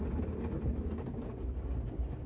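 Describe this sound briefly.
Automatic soft-cloth car wash heard from inside the car's cabin: a steady low rumble of the wash machinery.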